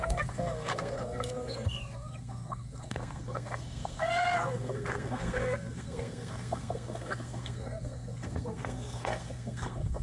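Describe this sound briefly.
Chickens in a mixed flock clucking.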